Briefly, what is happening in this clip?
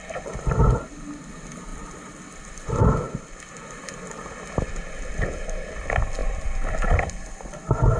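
Underwater handling noise from a band speargun being loaded: irregular knocks and sharp clicks as the rubber bands are stretched and hooked onto the shaft, with water swishes and low bumps as the diver moves the loaded gun through the water.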